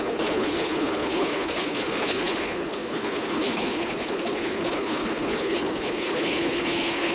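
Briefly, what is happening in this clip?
Train running at speed: a steady, unbroken rumble with many faint clicks.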